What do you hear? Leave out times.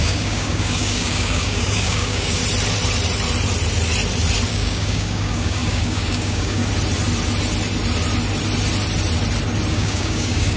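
Laser cutting machine running as it cuts a gold mirror acrylic sheet: a steady, even noise over a strong low hum.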